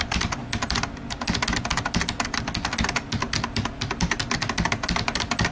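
Keyboard typing: rapid, irregular key clicks, several a second, that stop abruptly just before the end.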